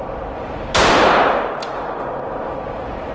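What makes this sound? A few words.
pistol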